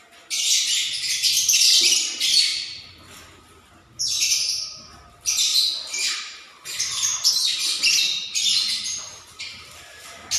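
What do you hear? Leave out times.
A flock of lovebirds in an aviary chattering and calling, with shrill squawks coming in quick clustered runs.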